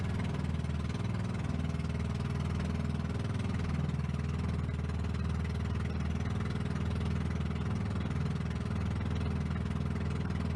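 Small fishing boat's engine running steadily while under way, a low, even sound that holds at one speed.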